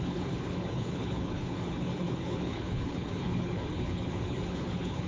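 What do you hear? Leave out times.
Steady cabin noise inside an Airbus A319 taxiing, with its jet engines at idle and a constant low drone.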